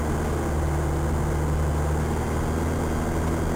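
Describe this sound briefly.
Off-road 4x4's engine running steadily at low revs, a loud, even low drone heard from inside the cab with no revving up or down.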